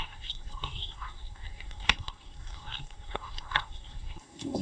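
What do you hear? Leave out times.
Molten metal poured into a sand casting mould, crackling and popping with many small clicks as it meets the sand, over a steady low rumble.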